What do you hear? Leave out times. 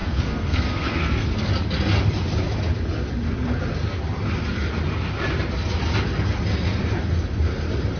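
Loaded coal train's cars rolling slowly past over street trackage: a steady low rumble with wheels clicking and clanking over rail joints.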